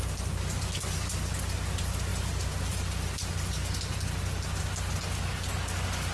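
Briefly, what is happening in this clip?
Freezing rain and drips from ice-coated trees pattering steadily, with many sharp ticks of ice and water hitting surfaces.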